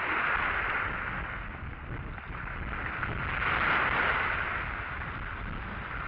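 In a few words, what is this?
waves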